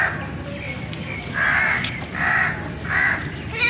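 Four short, harsh bird calls, each about half a second long, the first at the start and the rest about a second and a half to three seconds in. Near the end a cat begins a drawn-out meow.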